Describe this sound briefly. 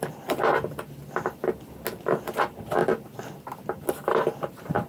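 Thin flat-tip voltage-tester screwdriver prying staples up out of a wooden canvas stretcher frame: irregular small clicks and scrapes of the steel tip against the staples and wood.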